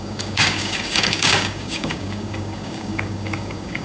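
A cotton swab dabbing acrylic paint, heard as a few light taps and clicks, two sharper ones in the first second and a half, over a low steady hum.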